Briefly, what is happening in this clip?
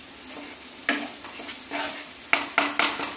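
Wooden spatula scraping and stirring a thick tomato-spice masala paste as it fries in oil in a nonstick kadai, over a steady sizzle.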